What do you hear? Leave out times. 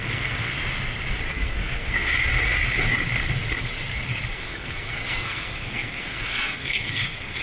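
Skis sliding and carving down groomed snow: a continuous swishing scrape over a low rumble, swelling and easing with each turn.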